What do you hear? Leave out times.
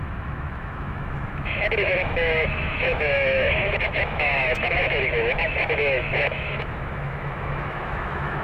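ShinMaywa US-2 amphibian's four turboprops running as it taxis, a steady low propeller drone.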